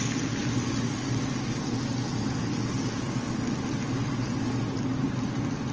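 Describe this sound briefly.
Chicken breasts sizzling steadily on a hot electric contact grill while they are lifted off with tongs, over a constant low hum.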